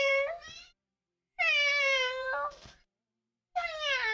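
Domestic cat meowing three times in long calls of about a second each, evenly spaced, each falling slightly in pitch.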